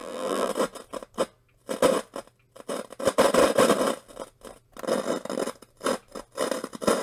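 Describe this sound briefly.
Panasonic RF-2400 portable radio on FM, its speaker putting out loud bursts of noise that cut in and out abruptly as the thumbwheel volume control is rolled: the sign of a dirty volume potentiometer that barely works.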